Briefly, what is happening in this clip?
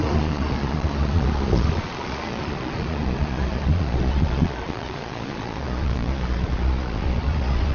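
Busy city street ambience: road traffic running steadily with a deep rumble, and passers-by talking in the background.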